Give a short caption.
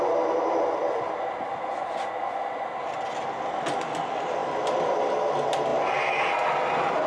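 MTH Proto-Sound 3 O-gauge model PCC streetcars running on three-rail track.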